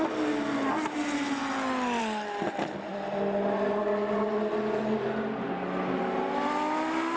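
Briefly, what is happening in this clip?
Pescarolo LMP1's 5.5-litre Judd V10 racing engine on track. It rises in pitch through each gear and drops back at each shift, with falling runs on the downshifts over several passes.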